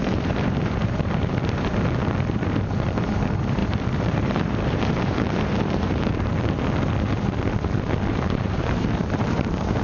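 Quadcopter motors and propellers buzzing steadily, heard from the drone's own onboard camera, with wind rushing over the microphone.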